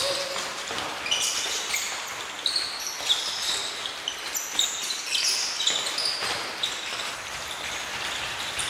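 Sports shoes squeaking on a hardwood sports-hall floor during quick jumps and landings. There are many short, high squeaks, irregular and overlapping, and now and then a knock of feet landing.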